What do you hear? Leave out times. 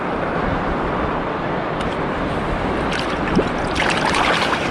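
Steady wind and surf noise on an open shore.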